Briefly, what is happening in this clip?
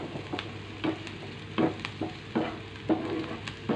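Chopped onions frying in oil in a nonstick pan with a soft, steady sizzle, while a wooden spatula stirs them, tapping and scraping irregularly against the pan.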